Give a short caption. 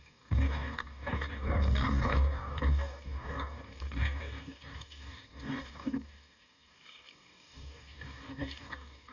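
Wind buffeting the microphone and tyre and trail noise as a mountain bike rides fast down a dirt forest trail, a loud, steady rumble.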